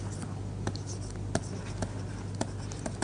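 Pen strokes on a writing tablet as a word is handwritten: faint scratches and small taps, with a low steady hum beneath.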